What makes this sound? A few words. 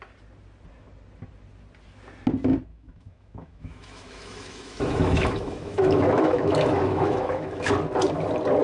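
kitchen sink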